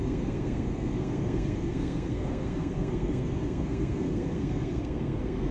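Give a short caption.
Steady engine and airflow noise of an airliner in flight, heard from inside the passenger cabin: an even, low rumble with no change in level.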